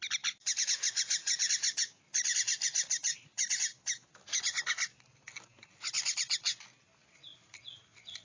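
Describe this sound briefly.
Young myna giving harsh, squawking begging calls while being hand-fed insects.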